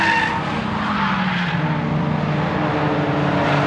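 Nissan S15 Silvia driven hard on a circuit: the engine runs under load, and the tyres squeal for about the first half second before the engine pulls on alone.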